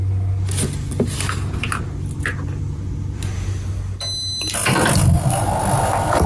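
Remote-controlled fireplace switching on: a few faint clicks, then a short beep about four and a half seconds in, followed by a burst of rushing noise as it lights, a sharp click, and a faint hum that rises and holds.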